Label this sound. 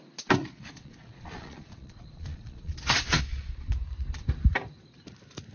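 fire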